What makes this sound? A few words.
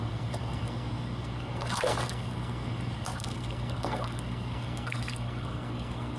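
fish splashing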